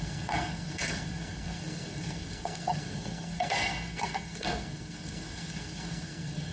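Tin can of corn being opened with a lever-style can opener: scattered sharp metallic clicks and knocks as the blade bites and levers around the rim, with the loudest cluster about three and a half seconds in. A steady low hum runs underneath.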